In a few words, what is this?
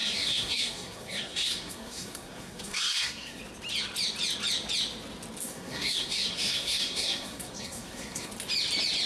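parakeet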